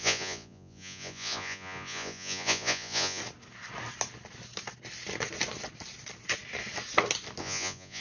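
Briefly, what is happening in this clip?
Paper pages of a thick handmade junk journal rustling and crinkling as they are turned and handled by hand. The rustles come irregularly.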